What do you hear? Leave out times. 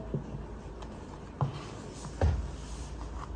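Handling noise.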